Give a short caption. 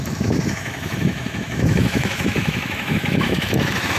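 Motorcycle engine running while the bike is ridden, its note rising and falling at times, with wind buffeting the microphone.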